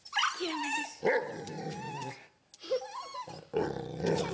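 Great Pyrenees giving about four drawn-out barking, growling calls that waver in pitch, with short breaks between them.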